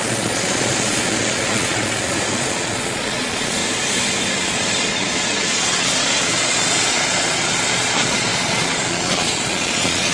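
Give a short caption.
Volvo street-cleaning truck and its gravel-collecting machinery running, a steady loud hiss as winter grit is picked up off the road.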